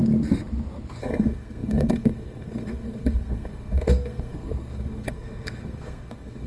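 Footsteps and handling noise from a handheld camera carried through the house: irregular soft thuds and shuffles, with one sharp knock about three and a half seconds in.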